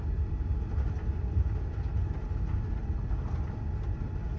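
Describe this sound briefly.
Airbus A380 takeoff heard from inside the cabin: a loud, steady, deep rumble of the Rolls-Royce Trent 900 engines at takeoff thrust as the jet rolls down the runway and lifts off.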